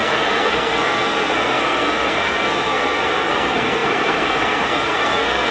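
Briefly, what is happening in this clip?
Aircraft engines running steadily.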